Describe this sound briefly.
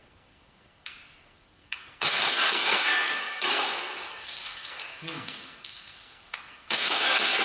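Tokyo Marui S&W M&P9 gas blowback airsoft pistol.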